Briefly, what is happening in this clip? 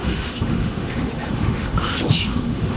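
Wind rumbling on the microphone over the steady wash of water around a plastic pedal boat moving across the water.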